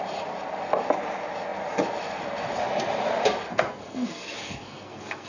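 Knocks and clatter of a container of warmed sugar being lifted out of an oven and handled, over a steady rushing hiss that drops away about three and a half seconds in.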